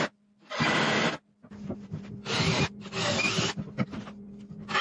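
Cordless driver running screws down into the wooden top boards in a series of short bursts, each about half a second.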